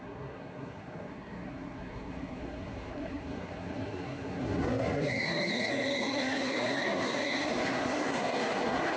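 Chevrolet Camaro Z28's V8 engine approaching, then about four and a half seconds in revving hard as the rear tires break loose, with a steady high tire squeal as the car spins a donut.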